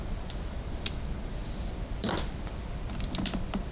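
Scattered clicks of a computer keyboard and mouse: single clicks with the loudest about two seconds in, then a quick run of several near the end, over a low steady hum of room noise.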